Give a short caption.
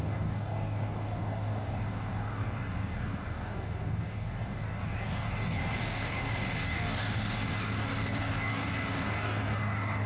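Combine harvester and tractor engines running steadily during harvesting, a constant low drone with a thin high whine that comes and goes.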